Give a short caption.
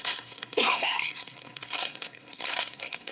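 Foil wrapper of a Magic: The Gathering booster pack crinkling and tearing as it is pulled open by hand, in a run of irregular crackles.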